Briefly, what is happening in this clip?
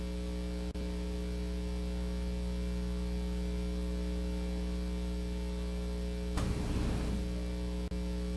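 Steady electrical mains hum in the meeting room's audio feed, with a few brief faint noises scattered through it.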